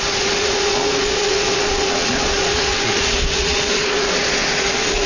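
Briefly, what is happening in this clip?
Hoover Empower Commercial upright vacuum cleaner running steadily.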